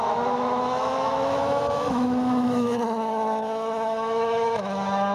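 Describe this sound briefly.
Turbocharged four-cylinder World Rally Car engines driven at full throttle on a gravel stage, the pitch climbing and dropping sharply with each gear change and lift.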